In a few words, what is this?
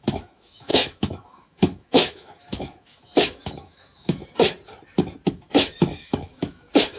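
cat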